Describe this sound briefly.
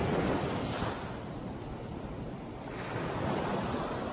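Small ocean waves breaking and washing up a sand beach.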